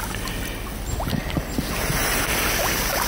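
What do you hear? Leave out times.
Pond bubbler's air bubbles rising and breaking the surface of open water in an iced-over pond: faint, irregular bubbling and plopping.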